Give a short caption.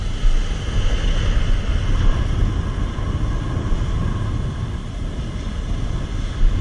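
Rough ocean surf breaking and washing in foamy whitewater, with wind buffeting the microphone: a loud, steady rumble that swells and eases.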